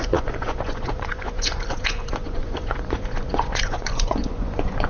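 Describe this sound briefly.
Close-up eating sounds of raw marinated shrimp being sucked and chewed, with many short wet clicks and crunches.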